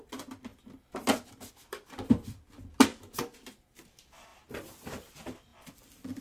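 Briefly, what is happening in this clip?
Handling of a Panini Immaculate trading-card box: scattered knocks and clicks as the lid is lifted off and the inner card box is taken out.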